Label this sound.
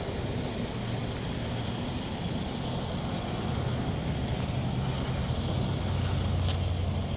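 truck engine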